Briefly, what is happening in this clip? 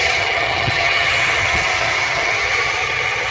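Case IH Magnum 335 tractor's six-cylinder diesel working under load as it pulls a John Deere 1770 NT planter across the field, a steady engine and machinery noise with a constant whine.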